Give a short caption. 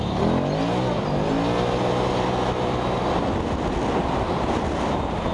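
Can-Am Maverick 1000 side-by-side's V-twin engine heard from the cab under hard throttle on dirt.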